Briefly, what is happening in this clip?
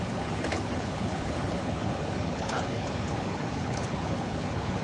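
Steady rush of air-conditioning airflow filling a Boeing 747-400 flight deck, with a few sharp clicks of cockpit switches.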